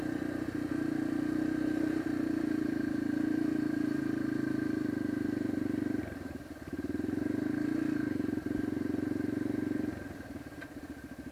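Yamaha dirt bike's engine running steadily under way, backing off briefly about five and a half seconds in, then dropping to a slow, evenly pulsing idle about nine and a half seconds in as the bike rolls to a stop.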